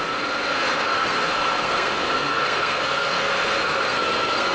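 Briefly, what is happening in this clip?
Boeing 747-400 airliner's jet engines running steadily on the apron, a constant high whine over a rushing noise.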